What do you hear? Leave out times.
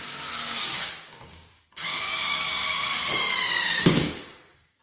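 Handheld power drill driving the mounting screws of a dimmer switch into an electrical box.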